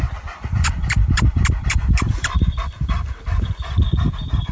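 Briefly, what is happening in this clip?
Kangal shepherd dog panting: a breathy rush.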